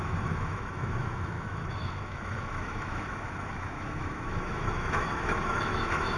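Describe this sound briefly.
Yamaha Mio i 125 scooter's small single-cylinder engine running while riding in traffic, heard from the moving bike as a steady low rumble mixed with road noise.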